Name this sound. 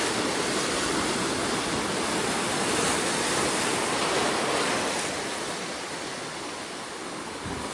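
ocean waves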